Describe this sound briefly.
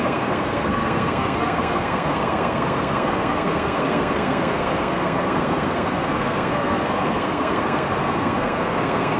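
Jet airliner engines running.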